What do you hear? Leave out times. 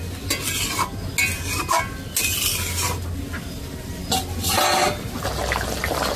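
Metal spatula stirring curry in a metal kadai, scraping and knocking against the pan several times.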